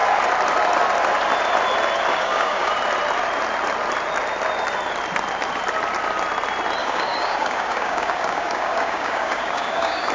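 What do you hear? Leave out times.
A large audience applauding steadily, with scattered voices calling out over the clapping.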